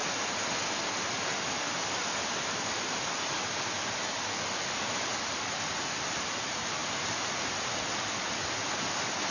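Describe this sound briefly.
Heavy rain pouring steadily on trees and rooftops, an even, unbroken hiss.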